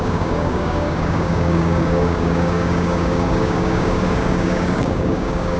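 Magnum XLS .70 four-stroke glow engine of an RC airplane running at a steady speed, mixed with heavy wind noise on the microphone. A sharp click sounds about five seconds in.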